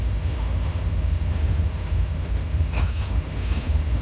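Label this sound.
paintbrush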